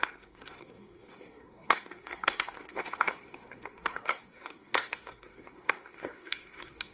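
Crinkling and irregular sharp clicks of a fish food container being handled and opened, over a faint steady hum.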